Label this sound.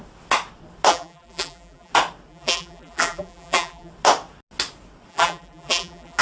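clapping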